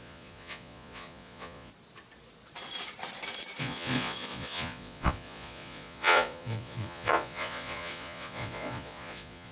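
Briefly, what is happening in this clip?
Irregular metallic clinks, clatters and knocks of hand tools and metal parts being handled and set down, with several clusters of ringing metal.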